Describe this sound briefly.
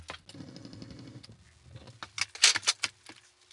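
Scattered clicks and knocks of wood being handled.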